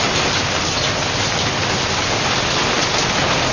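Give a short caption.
Steady rain falling: an even hiss with scattered sharp ticks of individual drops.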